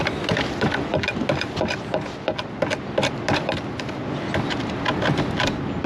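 Axe head striking and chipping at the rusted metal face of an old Detecto bathroom scale in a quick, irregular run of sharp taps, several a second, knocking off rust slag to bare metal.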